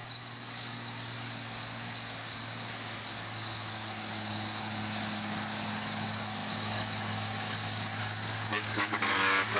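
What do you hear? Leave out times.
Old Nissan diesel trucks and motorcycles climbing a hill road.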